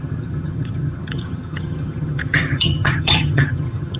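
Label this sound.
spoon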